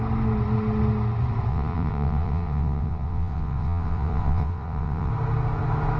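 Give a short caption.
McLaren MP4-12C's twin-turbo V8 heard from inside the cabin while driven hard on track, over a steady low rumble.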